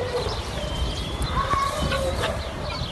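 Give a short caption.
Farmyard birds chirping.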